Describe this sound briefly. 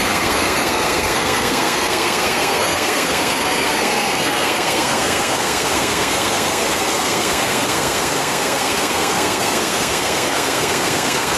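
River rapids: white water rushing steadily over rocks.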